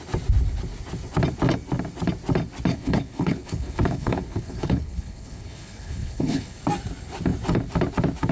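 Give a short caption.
Chef's knife chopping fresh coriander on a plastic cutting board.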